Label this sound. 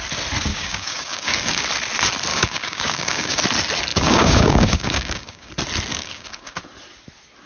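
packaging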